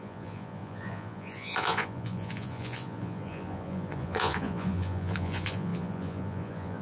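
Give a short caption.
Metal scissors snipping the heads off wooden matchsticks.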